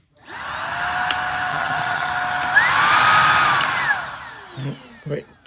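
Shark Vertex DuoClean cordless vacuum motor, running off a wired-in 18-volt Ridgid lithium-ion battery, spins up with a rising whine and runs steadily. Just before halfway it steps up to a higher speed, then it is switched off and winds down. The motor running shows the substitute battery works.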